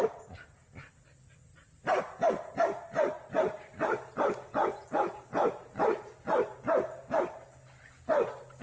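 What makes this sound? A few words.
dog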